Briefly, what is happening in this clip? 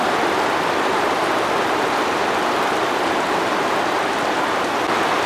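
Heavy rain pouring down steadily in a sudden cloudburst, a dense, even hiss of rainfall.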